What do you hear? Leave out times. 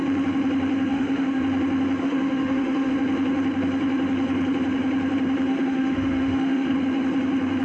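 John Deere 3650's six-cylinder diesel engine running steadily at a constant pitch under heavy load during cultivation of heavy clay soil, with the mounted implement's rumble mixed in.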